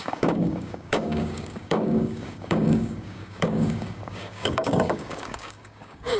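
An axe striking a frozen-together pile of salmon to break the fish apart: about six hard knocks, each under a second apart and each followed by a short ring, then quieter knocking and handling.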